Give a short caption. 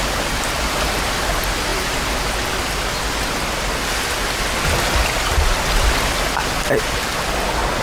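Steady outdoor background hiss.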